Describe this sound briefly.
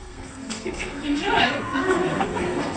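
Indistinct chatter of several voices.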